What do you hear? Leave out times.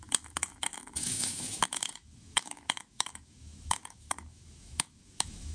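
Small, hard firework stars dropped one by one into paper shell hemispheres, each landing with a sharp click in an irregular run of dozens of clicks, with now and then a brief rustle of paper.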